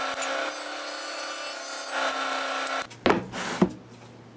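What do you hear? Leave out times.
Table saw cutting wood in short clips. A few knocks come first.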